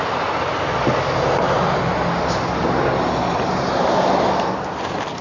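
Steady outdoor background noise, an even hiss with a faint low hum, and a light click about one and a half seconds in.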